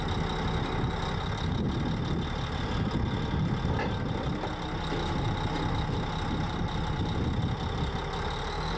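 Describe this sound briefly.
Caterpillar D8 crawler dozer's diesel engine running steadily as the dozer creeps onto a heavy-haul trailer, with a steady high whine over the engine noise.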